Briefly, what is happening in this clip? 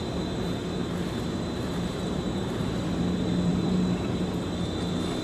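Steady open-air stadium ambience.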